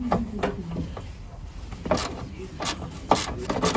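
Hands working on plastic and metal parts under a van's bonnet: a run of short clicks, knocks and rattles, sparse at first and busier from about halfway through.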